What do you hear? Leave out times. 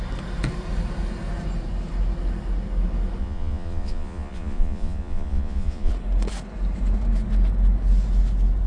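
Low engine rumble of semi-trucks moving past close by, heard from inside a car's cabin.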